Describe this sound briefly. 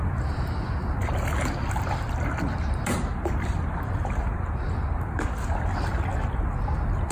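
A paddle dipping and pulling through water as a small flat-bottomed boat is paddled, with water trickling off the blade. A few sharp knocks stand out over it.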